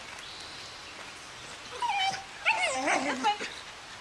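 A Welsh Terrier puppy's high-pitched yips and whines: one short call about halfway through, then a quick cluster about a second later.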